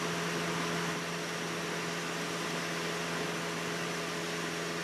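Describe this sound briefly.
Motorcycle engine running steadily at highway cruising speed under heavy wind rush.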